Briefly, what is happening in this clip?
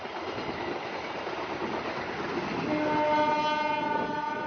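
Diesel locomotive's horn sounding the long 'semboyan 35' signal.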